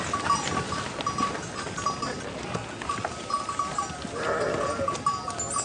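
A flock of sheep bleating now and then, with small livestock bells tinkling in short repeated clinks.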